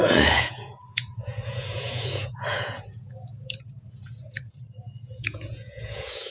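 Close-miked mouth sounds of chewing a mouthful of rice and curry, in irregular wet bursts, with the soft squish of fingers mixing rice and curry on the plate. A steady low hum runs underneath and stops shortly before the end.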